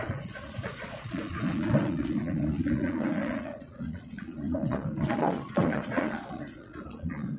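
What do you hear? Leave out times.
Bus cabin noise while creeping over a rough, partly unpaved road: the engine running under irregular rattles and knocks from the body and fittings as it bumps along.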